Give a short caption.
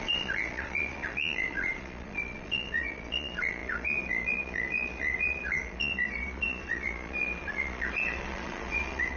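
Caged lovebird of the pale 'falk' colour mutation singing.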